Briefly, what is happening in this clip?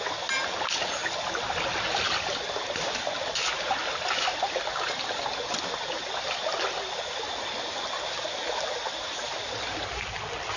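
Shallow stream running and trickling over stones.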